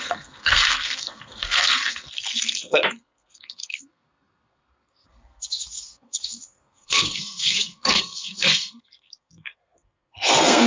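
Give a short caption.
Wet mixing sounds of noodles being tossed with a sauce in a bowl, coming in irregular bursts with short pauses between them.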